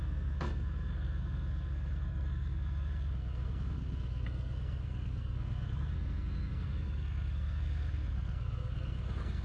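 Harley-Davidson Fat Bob's 114 cubic-inch V-twin running as the bike moves off at low speed, the revs rising and easing a couple of times. A single sharp click comes about half a second in.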